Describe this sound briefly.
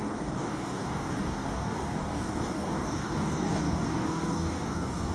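Heavy diesel vehicle engines running and motorway traffic going by in a steady rumble.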